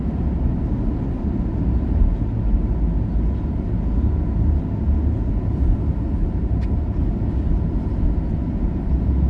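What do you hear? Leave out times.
Car driving at town speed, heard from inside the cabin: a steady low rumble of engine and tyres on the road.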